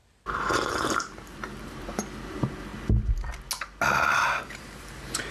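Sipping a hot drink from a glass mug, with a short slurp about half a second in, then the mug set down on the desk with one knock a little over two and a half seconds in, followed by a breathy exhale.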